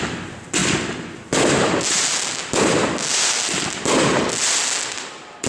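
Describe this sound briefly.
Class 2 consumer firework cakes firing.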